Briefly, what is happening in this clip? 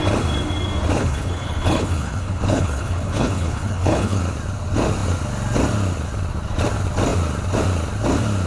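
Royal Enfield Super Meteor 650's 648 cc parallel-twin engine heard at the exhaust, running with a low steady rumble and revved again and again in short throttle blips, each rise in pitch falling back toward idle.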